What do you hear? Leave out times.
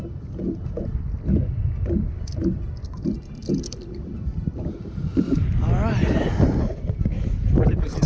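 Wind rumbling on the microphone, with water splashing around a kayak.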